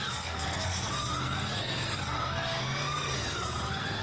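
An emergency vehicle's siren wailing, its pitch rising and falling over and over, over a low steady hum.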